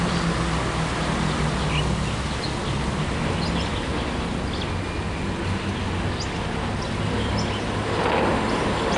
忠義廟, Lieyu Township - In the temple square
In the temple square, Birds singing, Traffic Sound
Zoom H2n MS +XY
4 November 2014, ~08:00